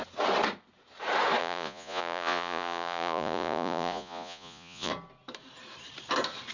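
Rough-sawn wooden boards scraping as they are dragged and slid, in two long stretches, then a few sharp knocks as the boards are set down on the steel bed of a sawmill.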